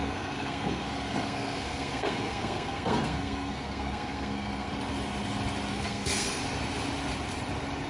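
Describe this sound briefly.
Concrete mixer truck's engine running steadily while a water hose sprays its discharge chute.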